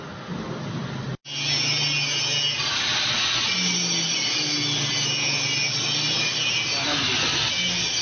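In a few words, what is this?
angle grinder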